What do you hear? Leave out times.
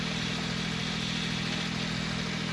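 Kubota U15-3 mini excavator's three-cylinder diesel running steadily while it digs, with a few short knocks from the bucket.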